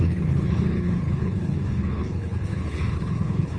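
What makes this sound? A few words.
motorcycle engine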